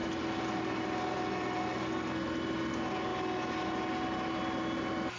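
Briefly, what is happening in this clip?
An engine running steadily at a constant speed, with a steady whine in it.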